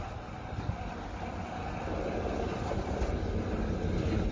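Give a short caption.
Covered hopper freight cars rolling slowly past at close range: steel wheels running over the rails with a steady rumble and irregular clunks.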